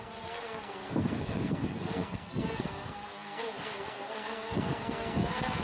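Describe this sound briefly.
Quadcopter drone's rotors whining as it descends toward the camera.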